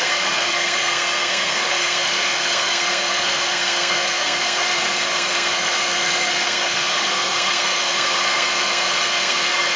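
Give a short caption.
Hair dryer blowing steadily on high, warming the phone to soften the battery adhesive.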